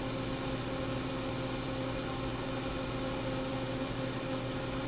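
Steady electrical hum, a constant low drone with a fainter higher tone over light hiss, unchanging throughout.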